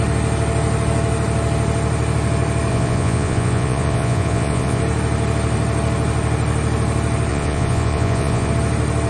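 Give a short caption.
Mobile car baler's engine and hydraulic power unit running steadily while its grab arm works.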